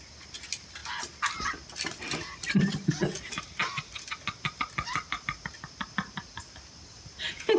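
Light, scattered clicks and taps as juvenile blue jays shift about on a wooden perch, with two short low-pitched sounds, one about two and a half seconds in and a pulsing one near the end.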